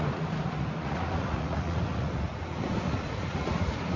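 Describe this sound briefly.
Fireworks going off.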